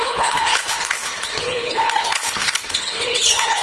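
Basketball being dribbled on a hardwood court, a run of irregular sharp knocks, with players' voices calling out in an echoing sports hall.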